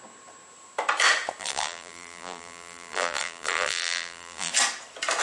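AA batteries being fitted into the plastic battery compartment of a SureFlap microchip cat flap: about half a dozen sharp plastic clicks and knocks, a few at a time with short pauses between.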